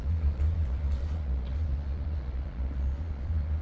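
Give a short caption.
Outdoor city street noise, mostly road traffic, with a heavy low rumble.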